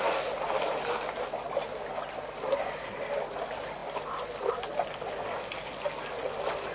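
Elephants drinking at the edge of a waterhole: soft irregular splashing and trickling of water over a steady outdoor hiss.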